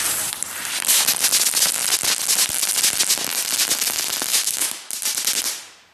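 Two crackling balls (small F1 ground fireworks) going off. A low fizz with a few pops turns, about half a second in, into dense rapid crackling that lasts about four seconds, then thins to scattered pops and stops about five and a half seconds in.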